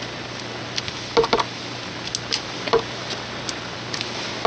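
Clear acrylic stamp block tapping on an ink pad and being pressed onto card stock: a handful of soft clicks and knocks at uneven intervals.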